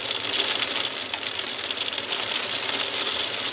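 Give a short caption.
Hail hitting a window pane.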